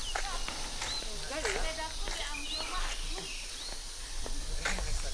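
Footsteps of people walking on an asphalt road, with short bird chirps from the roadside trees over a steady low rumble.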